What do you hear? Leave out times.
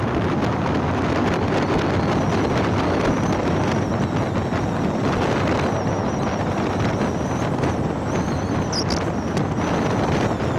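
Wind rushing over the microphone of a moving motorcycle, a loud steady roar mixed with engine and road noise.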